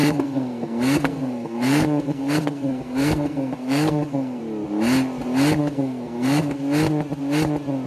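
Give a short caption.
Car engine revved again and again.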